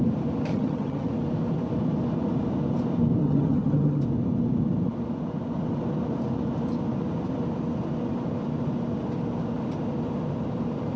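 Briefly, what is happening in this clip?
Airbus A320 cabin noise in flight, heard from a passenger seat.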